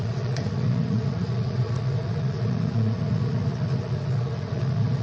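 A steady low background hum, with one faint click about half a second in.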